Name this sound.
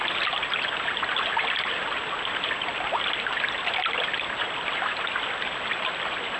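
duck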